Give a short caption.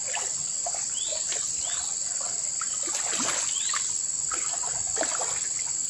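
Steady, high-pitched drone of insects, with scattered faint clicks and short chirps over it.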